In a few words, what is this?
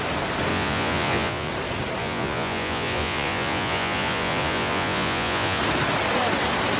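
creek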